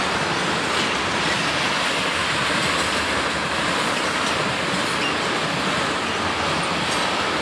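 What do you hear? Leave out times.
Loaded railroad tank cars of a freight train rolling past: a steady, loud rumble and rattle of steel wheels on the rails.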